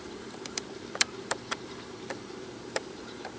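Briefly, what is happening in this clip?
Sentry 10V2T outdoor warning siren sounding its Alert signal, a steady low tone, with sharp clicks now and then over it.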